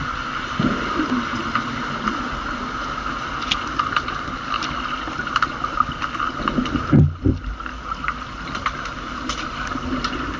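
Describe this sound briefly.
Muffled underwater pool sound picked up by a submerged camera during an underwater hockey game.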